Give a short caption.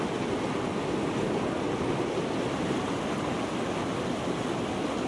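Fast mountain river rushing over rocks, a loud, steady rush of white water.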